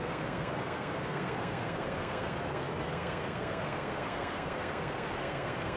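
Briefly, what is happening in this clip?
Steady rush of water pouring into the pond, with no separate splashes or clicks standing out.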